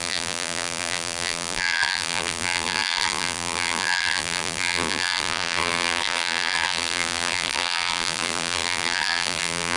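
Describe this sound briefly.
A homemade hand auger, a steel auger bit turned by a wooden crossbar handle, boring into a log.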